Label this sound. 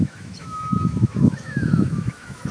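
sheep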